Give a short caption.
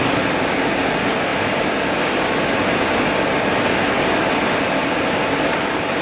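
Herbert 9C-30 combination turret lathe running under power, its headstock gearing and spindle making a steady mechanical noise, with a few faint clicks.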